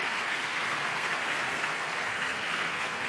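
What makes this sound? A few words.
audience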